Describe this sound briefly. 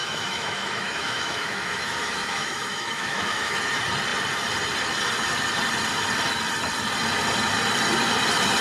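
Narrow-gauge double Fairlie steam locomotive 'David Lloyd George' running past with its train of carriages.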